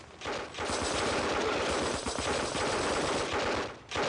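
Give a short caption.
MAC-10 submachine guns firing long full-auto bursts in movie soundtracks: rapid, continuous shots, broken by several short pauses.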